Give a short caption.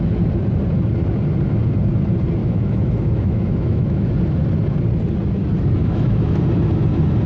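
Boeing 777-300 jet engines at takeoff climb power, heard inside the cabin beside the wing: a loud, steady low rumble.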